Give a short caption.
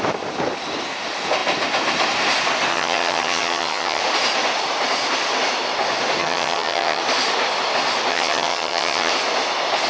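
Long container freight train hauled by an EF210 electric locomotive passing at speed.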